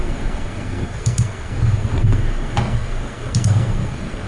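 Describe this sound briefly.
Computer mouse and keyboard clicks during 3D modelling work: scattered, irregular single clicks, a few in quick pairs, faint against a quiet room.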